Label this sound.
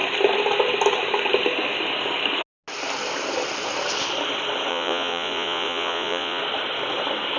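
water tap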